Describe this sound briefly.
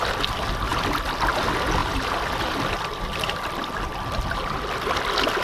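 Water rushing and splashing along the hull of a small boat under way, with the faint steady whine of an ePropulsion Spirit 1.0 Plus electric outboard motor running throughout.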